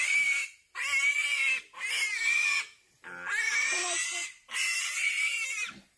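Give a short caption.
Piglet squealing loudly in a series of long, high-pitched screams with short breaks between them: distress cries while it is held down and castrated.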